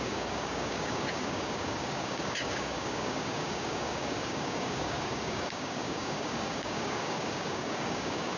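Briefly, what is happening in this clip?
Steady babbling rush of a flowing river. Several sharp clicks and taps now and then, from small metal camp cookware and a stove being handled.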